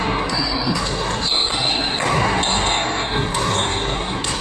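Badminton rally on a wooden sports-hall floor: several sharp racket strikes on the shuttlecock and footfalls, the loudest hit about two seconds in. Court shoes give short high-pitched squeaks on the floor, and the hall echoes.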